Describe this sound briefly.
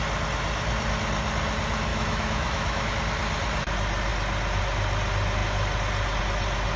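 Truck-mounted crane's engine running steadily.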